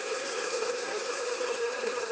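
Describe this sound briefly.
Maxwell Hemmens Max 11 model steam engine and its boiler running steadily on low pressure, about 30 psi, with the boiler quite loud: a continuous sound with several held tones.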